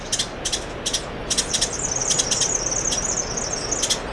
Recorded with an AT BP4025 into a Tascam DR-680.
BixPower MP100 used as an external battery.
Lilyvale NSW, Australia